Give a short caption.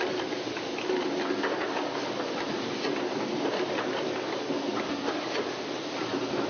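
Bottle unscrambler line running, its conveyor and feed screw moving plastic bottles along: a steady machine hum with constant light clattering and ticking of the plastic bottles.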